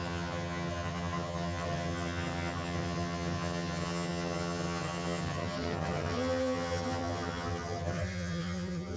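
Toyota GR Yaris Rally1 rally car's turbocharged three-cylinder engine held at steady high revs, then dipping and climbing in pitch as the car pulls away about five and a half seconds in. Near the end it is heard revving again on a gravel stage.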